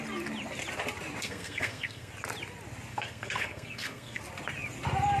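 Chickens clucking, mixed with scattered sharp clicks and taps. A low steady hum starts near the end.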